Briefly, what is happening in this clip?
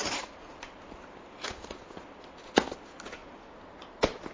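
Cardboard box being opened with a kitchen knife: the blade scraping and slitting along the packing tape, with hands rubbing on the cardboard and scattered light taps.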